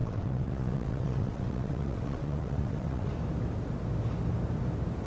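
Steady low hum of room background noise, with no sudden sounds.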